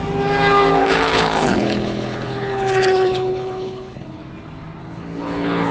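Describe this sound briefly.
Grand Am race cars passing one after another through a corner, each engine rising in pitch as the car accelerates, with gear changes breaking the note. The sound swells and fades as each car goes by.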